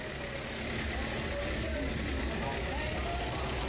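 Outdoor night-time background noise: a steady low rumble with faint distant voices.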